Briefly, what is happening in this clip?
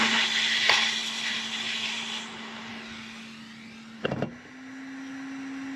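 Hot air rework station blowing on a circuit board to melt lead-free solder on a barrel jack's through-hole pins.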